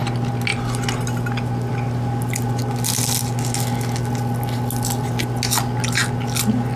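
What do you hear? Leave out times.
Close-up chewing and biting into crispy seasoned fried chicken.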